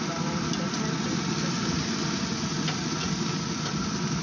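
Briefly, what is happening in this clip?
Hamburger patties and hot dogs sizzling steadily on a grill over a steady low hum, with a few light clicks of tongs and a fork against the grate as the patties are turned.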